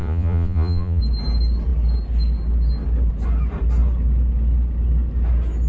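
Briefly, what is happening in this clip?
Hino RG230K coach on the move: a steady, deep engine and road rumble.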